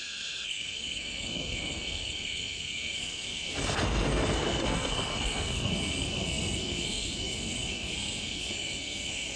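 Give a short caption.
Tropical rainforest chorus of insects and frogs at night.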